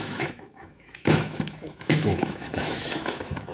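Cardboard box being torn open by hand: one sharp, loud rip about a second in, followed by the rustle and scrape of cardboard flaps and packing tape.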